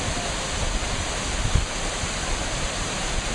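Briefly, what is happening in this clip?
Steady rushing noise of Horsetail Falls, a tall waterfall plunging into its pool, with wind buffeting the microphone as a fluctuating low rumble.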